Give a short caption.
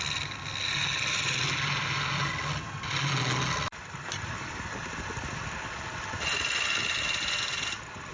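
Wood lathe turning a wooden spindle while a hand-held chisel cuts into it.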